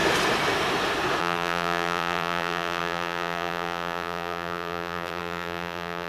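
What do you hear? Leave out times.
Freight train hauled by two ÖBB electric locomotives, a class 1116 Taurus and a class 1144, passing close by on the track.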